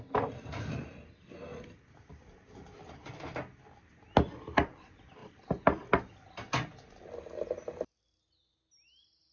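Tableware clinking and knocking: plates, glasses and a teapot set down on a wooden table and metal tray, with several sharp knocks. It cuts off suddenly about eight seconds in.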